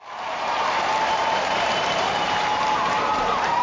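Large audience applauding, fading in just after the start, with a faint wavering tone above the clapping.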